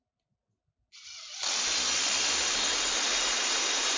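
Cordless 1/4-inch impact driver tightening the nut on a grooved pipe coupling's bolt. About a second in it spins with a high whine, then half a second later it breaks into loud, steady impact hammering as the nut takes up, driving it until the coupling's bolt pads meet metal to metal, and it stops near the end.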